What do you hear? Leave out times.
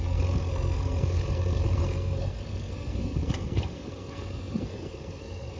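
Diesel engine of site machinery running steadily with a low, even drone.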